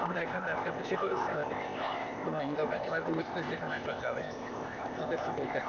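A man talking into press microphones, with a crowd of people chattering behind him.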